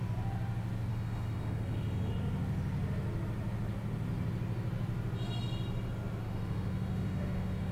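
Steady low rumbling hum throughout, with a couple of faint, short high squeaks from a marker writing on a whiteboard.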